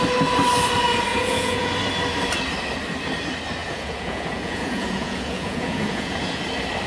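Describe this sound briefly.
Indian Railways electric multiple unit local train passing close by, its wheels clattering over the rail joints.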